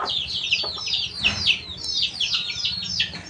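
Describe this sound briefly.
Young chickens peeping.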